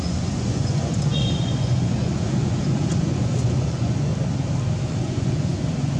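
Steady low rumbling background noise, even in level throughout, with a faint short high chirp about a second in.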